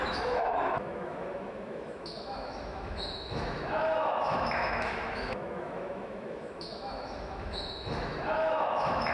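Sounds of an amateur basketball game echoing in a large sports hall: players' voices with ball and court noise.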